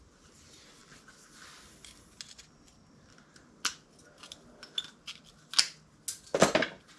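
Scattered light clicks and metallic taps as a small steel patch piece and a hand tool are handled and fitted against a bicycle fender. A louder clatter comes about six and a half seconds in.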